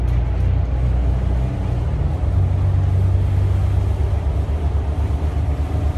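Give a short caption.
Volvo D8K six-cylinder diesel and ZF EcoLife automatic of a Volvo B8RLE bus under way, heard from inside the cabin: a steady low engine drone with road noise, the engine note shifting in steps a few times.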